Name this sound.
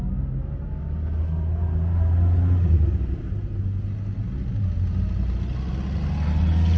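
car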